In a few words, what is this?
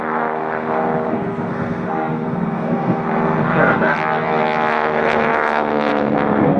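airplane engine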